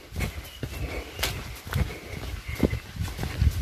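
Footsteps on a dirt woodland path strewn with leaves, a soft, uneven thud about every half second.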